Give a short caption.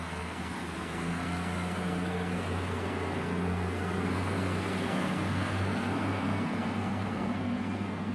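Class 143 Pacer diesel multiple unit pulling away under power, its diesel engines running with a strong low hum.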